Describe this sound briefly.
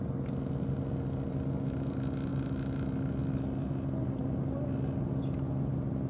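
Steady low drone of running machinery, holding a few fixed pitches and never changing, with faint ticks here and there.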